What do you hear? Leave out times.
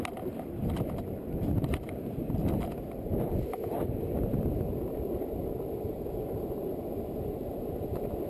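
Wind noise buffeting the microphone of a camera travelling fast downhill, mixed with longboard wheels rolling on asphalt.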